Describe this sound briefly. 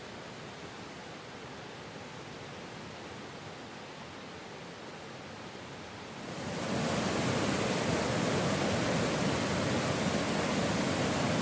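A waterfall's steady rushing roar.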